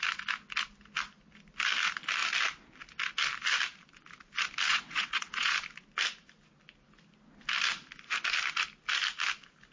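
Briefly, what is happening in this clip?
A Moyu AoSu WR M 4x4 speedcube being turned fast.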